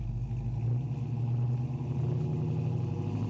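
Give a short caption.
1969 Oldsmobile 442's fuel-injected LQ4 6.0-litre V8 running at a steady cruise.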